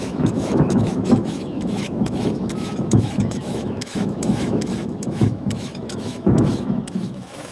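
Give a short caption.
Thunderstorm.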